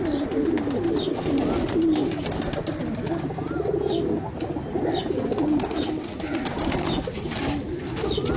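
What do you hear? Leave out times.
A loft full of domestic pigeons cooing continuously in an overlapping chorus, with occasional brief wing flaps as birds fly about.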